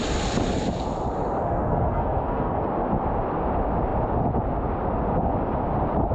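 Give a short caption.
Whitewater rapids rushing loudly around a kayak. The sound is close and muffled.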